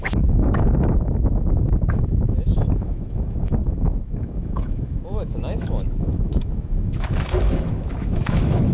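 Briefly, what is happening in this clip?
Wind on the camera microphone as a steady low rumble, over choppy waves splashing against the hull of a small boat, with scattered knocks.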